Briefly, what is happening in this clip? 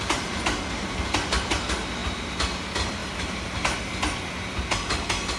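A JR West 201 series electric commuter train passing on the tracks, its wheels clicking repeatedly over rail joints and points.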